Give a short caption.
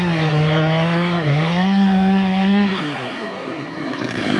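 Stihl 023 two-stroke chainsaw at full throttle, sawing through a thick log. Its pitch sags and recovers several times as the bar loads in the cut.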